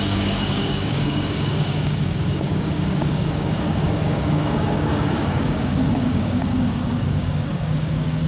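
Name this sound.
insects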